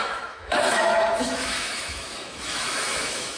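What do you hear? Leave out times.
Steel drywall knife scraping joint compound along a drywall butt joint in a few long strokes.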